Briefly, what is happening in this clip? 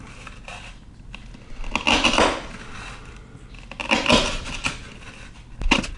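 Folding knife blade cutting through half-inch twisted sisal rope.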